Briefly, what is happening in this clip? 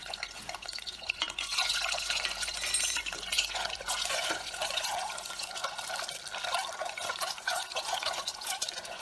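Hot mustard oil crackling in an aluminium pressure cooker.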